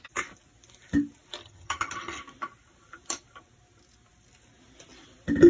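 Sparse metal clicks and ticks of a wrench and pliers against the fittings of a cast-iron hand pump, with a dull knock about a second in and a short, louder scrape near the end.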